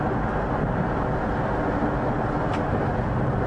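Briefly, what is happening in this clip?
Tram running on rails, heard from on board: a steady rumble of wheels on track.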